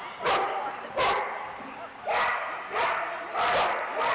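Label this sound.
dog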